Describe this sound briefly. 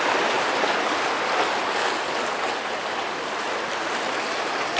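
Sea surf washing and splashing against the concrete tetrapods of a breakwater, a steady rush of water.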